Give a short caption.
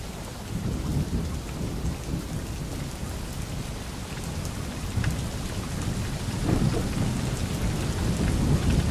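Steady rain with low rolls of thunder swelling and fading several times.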